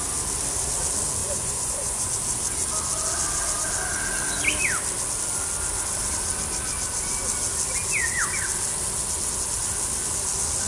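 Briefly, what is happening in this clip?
Crickets singing: a dense, steady, high-pitched chirring that carries on without a break. A few faint short sweeping calls sound now and then behind it.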